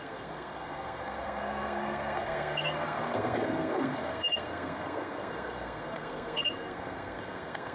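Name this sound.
camera beep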